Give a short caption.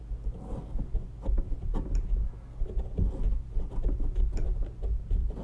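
Pumpkin being carved: irregular small clicks, taps and scrapes of a carving tool working through the rind and stringy flesh, over a low steady hum.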